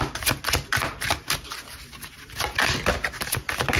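Oracle card deck being shuffled by hand, the cards flicking and slapping against each other in quick irregular clusters with short pauses between them.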